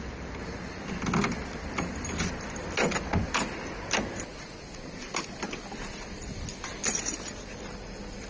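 A bunch of keys on a key ring jangling as a car door is unlocked with its key and opened, with several sharp clicks and knocks from the lock and door, the loudest a pair about three seconds in.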